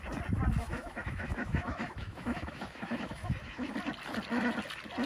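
Ducks quacking in short, irregular calls as they paddle away from a child at the pond's edge.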